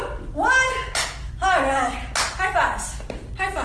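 A woman's breathless, excited vocalizing with no clear words, cut by a few sharp claps about a second apart.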